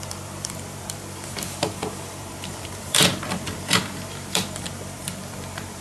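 Small plastic Lego motorbike model handled and set down on a wooden tabletop: a few faint clicks and taps, the loudest about three seconds in.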